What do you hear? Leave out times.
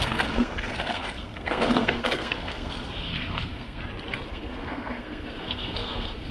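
Mountain bike rolling fast down a rough, rutted dirt singletrack: steady tyre noise over dirt and stones with frequent knocks and rattles from the bike, some louder clattering patches, and wind on the microphone.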